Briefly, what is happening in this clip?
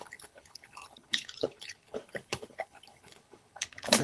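Boiled crawfish being peeled and eaten by hand: short bursts of close-up chewing and smacking, broken by sharp snaps of shells cracking.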